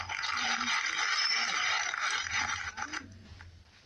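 Audience applause in a hall, dying away about three seconds in.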